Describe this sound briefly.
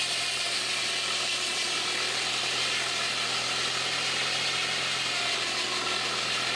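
A sawmill's large circular saw cuts through a log on the carriage.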